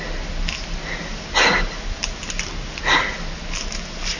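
Two short breaths close to the microphone, about a second and a half apart, over quiet room tone with a few faint ticks.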